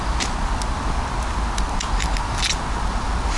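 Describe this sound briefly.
Wood campfire crackling.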